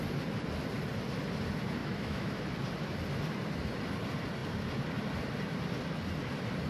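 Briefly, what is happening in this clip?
Long freight train of loaded double-deck car-transporter wagons rolling past: a steady, loud noise of steel wheels on the rails that does not let up.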